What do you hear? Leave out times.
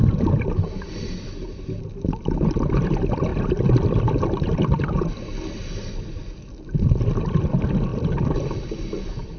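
Scuba diver breathing through a regulator underwater: a hiss on each inhale.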